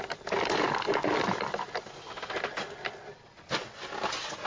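Spinning reel clicking and crackling under load as a hooked catfish is fought on the rod. There is a dense run of rapid clicks about half a second in, lasting about a second, then scattered single clicks and a shorter run near the end.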